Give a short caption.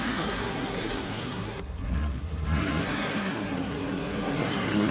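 Drag-race car engines running: one revs up and holds a steady note.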